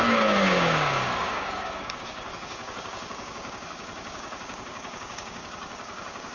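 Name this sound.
motorcycle engine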